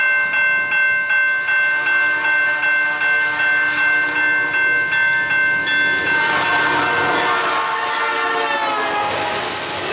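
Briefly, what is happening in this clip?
A railroad crossing bell ringing in a steady rhythm while an approaching freight train's locomotive air horn sounds, growing louder.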